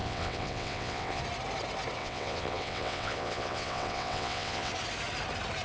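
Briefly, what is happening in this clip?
Remote-control toy dump truck driving across sandy dirt: its small electric drive motor and gearbox give a steady whine.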